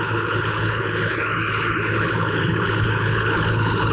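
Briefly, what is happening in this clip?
Tractor diesel engine running steadily as it pulls a rotary tiller through the soil, with a steady hum under a wide churning hiss.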